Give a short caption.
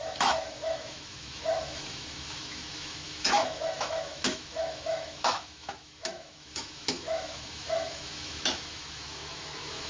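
A metal spoon stirring sliced pork and liver in a frying pan, scraping and clicking irregularly against the pan over a steady sizzle of frying.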